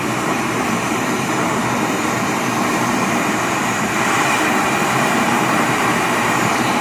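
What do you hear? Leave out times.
Steady hiss of a gas torch.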